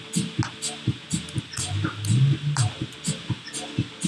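Irregular clicking of a computer mouse and keyboard. A short low hum comes about two seconds in.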